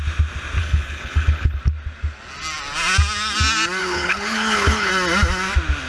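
A 2014 Kawasaki KX85's two-stroke single-cylinder engine racing around a motocross track, heard through wind buffeting and thumps from the rough track on the helmet-mounted microphone. About two and a half seconds in, the engine note rises and holds high, then drops back near the end as the bike goes off the throttle.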